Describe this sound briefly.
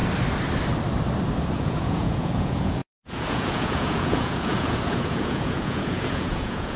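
Heavy sea swell washing and breaking over rocks, with wind buffeting the microphone.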